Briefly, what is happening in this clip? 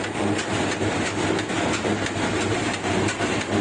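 Sardar Engineering 32-patti screw oil expeller running steadily, a continuous rattling clatter over a constant low mechanical hum as it presses oil from seed.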